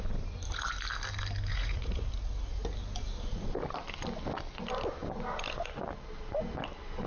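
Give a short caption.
Close-miked wet mouth sounds of eating: many small smacks and clicks of chewing and sucking.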